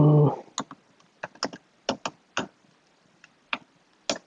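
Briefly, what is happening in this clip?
Computer keyboard keystrokes, about a dozen irregular taps as an email address is typed.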